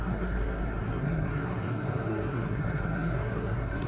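Steady drone of marine engines and machinery, with a constant low hum and a faint steady whine over a wash of wind and sea noise. It comes from an offshore supply vessel holding station alongside a drilling rig in rough sea.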